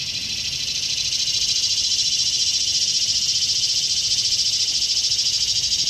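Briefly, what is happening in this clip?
High insect buzz.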